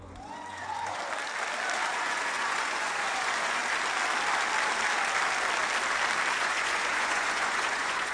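Large congregation applauding, with a few voices calling out, as the last held chord of the orchestra dies away in the first second.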